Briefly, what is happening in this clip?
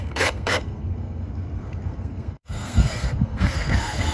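Cordless drill driving screws into pine boards in a series of short trigger bursts, each a quick rising-and-falling whine.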